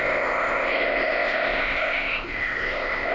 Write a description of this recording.
easter sheeps on the meadow, international soundmap : social ambiences/ listen to the people in & outdoor topographic field recordings